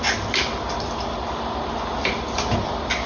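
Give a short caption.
Knife slicing raw cuttlefish on a wooden cutting board: a few light sharp taps and soft wet squishing.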